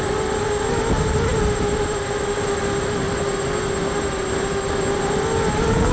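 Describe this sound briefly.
Radio-controlled model aircraft in flight, recorded on board: its motor and propeller give a steady droning note over heavy wind rush on the microphone.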